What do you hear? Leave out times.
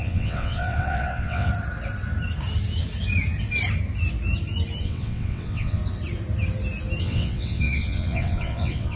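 Birds chirping and calling on and off.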